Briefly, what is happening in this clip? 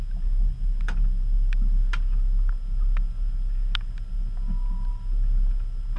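Steady low rumble aboard an aluminium fishing boat at sea, with scattered short knocks and clicks from gear being handled on deck.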